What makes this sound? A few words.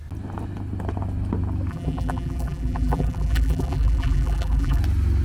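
car engine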